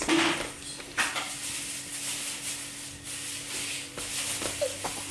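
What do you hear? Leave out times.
Five-month-old baby blowing raspberries and making spitting, sputtering noises with his lips, in short scattered bursts that come in three bunches with pauses between.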